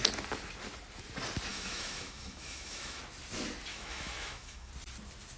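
Rustling and handling noise from a pet otter clambering over a person's coat and scarf, with a couple of sharp clicks near the start, then softer rustling that fades.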